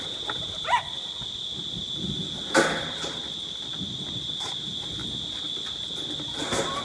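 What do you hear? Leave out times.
Insects droning steadily on one high note, with occasional knocks and rustles as containers are handled in a pigeon pen.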